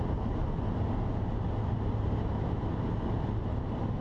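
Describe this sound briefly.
Light aircraft's piston engine and propeller running steadily with airflow noise, heard from inside the cockpit.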